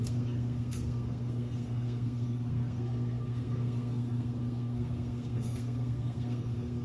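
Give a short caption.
Steady low mechanical hum with a faint higher tone above it, running evenly throughout.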